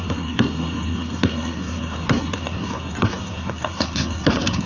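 A basketball being dribbled on an asphalt outdoor court: five sharp bounces, about one a second, with a few lighter clicks between them.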